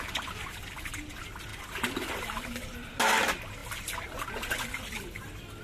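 Pond water trickling and dripping as a wet hand net is worked in shallow water, with one short, loud burst of water noise about three seconds in.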